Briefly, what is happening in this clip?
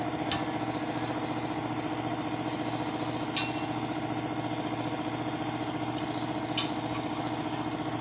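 An engine running steadily.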